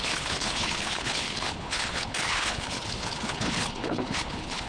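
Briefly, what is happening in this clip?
Aluminium foil crinkling in irregular bursts as hands press and crimp it around a whole pumpkin.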